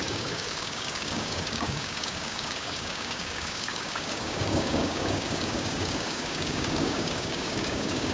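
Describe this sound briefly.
Heavy rain falling steadily in a thunderstorm, with rolls of thunder rumbling low under it.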